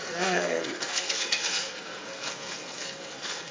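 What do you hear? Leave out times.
Pizza slices being handled in open cardboard delivery boxes.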